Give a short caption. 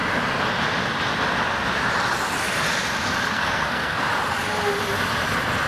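Road traffic on a rain-wet freeway.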